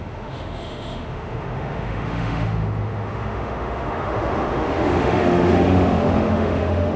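Intercity bus passing close by: its diesel engine and tyre noise grow louder, peak about five and a half seconds in, then ease off as it moves away.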